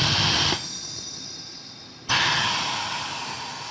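Compressed air hissing at a pneumatic foot valve that drives a hydro-pneumatic pressure intensifier closing a rivet squeezer's jaws. A loud burst of hiss comes as the valve is pressed and drops off in under a second. About two seconds in a second sudden hiss follows and fades slowly as the air is let out.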